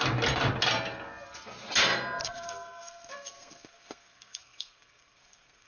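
Steel firebox door of a wood-fired boiler being unlatched and opened: the latch handle rattles and clangs for about two seconds, then one loud metallic clang about two seconds in that leaves a ringing tone, followed by a few faint clicks.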